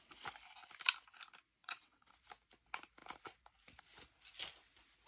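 Packaging being handled: scattered light rustles and clicks of paper and cardboard.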